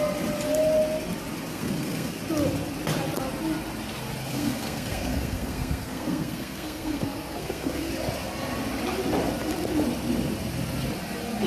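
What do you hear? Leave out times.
Classroom room sound: scattered, indistinct voices of young children at their desks.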